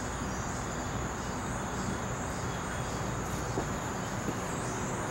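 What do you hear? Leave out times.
Steady high-pitched insect chorus, a constant trill over outdoor background hiss.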